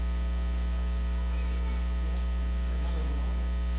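Steady electrical mains hum, a low constant buzzing drone that does not change, with faint room sounds barely showing beneath it.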